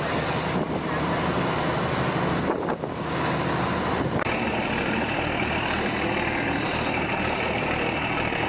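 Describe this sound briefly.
River tourist boat's engine running.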